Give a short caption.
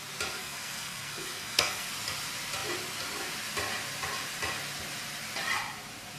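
Strips of veal tocino sizzling as they fry in hot oil in a pan, a steady hiss.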